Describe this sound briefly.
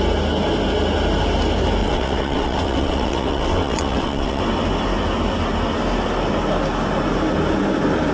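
Low-flying helicopter passing overhead, its two-blade main rotor and engine giving a steady, loud low rumble with a broad rushing noise above it.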